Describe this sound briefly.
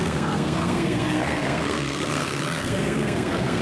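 Motocross dirt bike engines revving as riders race round a dirt track, the pitch rising and falling with the throttle.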